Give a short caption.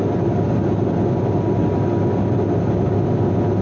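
Steady, unchanging cabin noise of an airliner on approach with its landing gear extended: engine noise and air rushing past the lowered gear, with a faint steady tone running through it.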